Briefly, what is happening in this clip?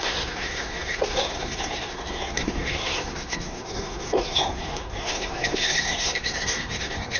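Half a lemon scrubbed over a tarnished copper bowl: a rubbing, scratchy sound in bursts with brief pauses, with a few light knocks of the bowl.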